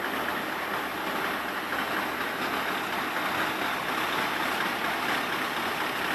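Truck engine running steadily, heard as an even, unbroken noise.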